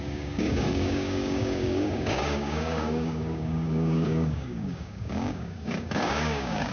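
Off-road ATV engine revving hard while plowing through a mud hole. The revs change abruptly about half a second and two seconds in, then rise and fall repeatedly near the end.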